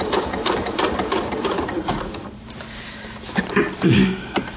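Domestic sewing machine running slowly and steadily, top-stitching a zipper through several layers of fabric, stopping about two seconds in. A few short clacks follow about three and a half seconds in.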